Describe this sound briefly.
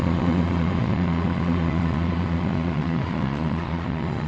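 Cummins ISL9 diesel engine of a NABI 40-foot transit bus running steadily, heard from the rear seats inside the bus, close to the rear-mounted engine.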